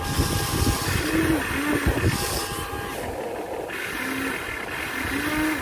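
Huina 1593 RC excavator's small electric gear motors whirring as its boom and bucket move, starting and stopping several times, with wind rumbling on the microphone.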